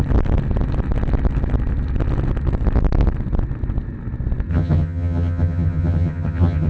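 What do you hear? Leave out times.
Steady, loud vehicle ride noise picked up by a vehicle-mounted camera.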